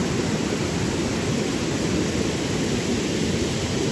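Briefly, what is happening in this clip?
Steady rush of flowing stream water.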